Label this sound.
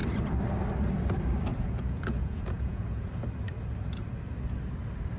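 window switch panel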